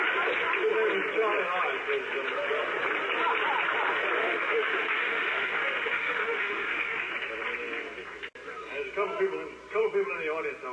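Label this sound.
audience applause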